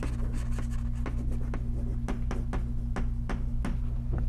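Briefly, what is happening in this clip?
Chalk writing on a blackboard: a quick, uneven run of sharp taps and short scratches as letters are written, over a steady low hum.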